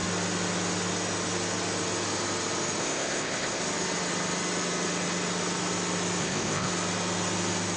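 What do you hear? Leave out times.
An engine-driven machine running steadily at an even speed, a constant hum under a wash of noise.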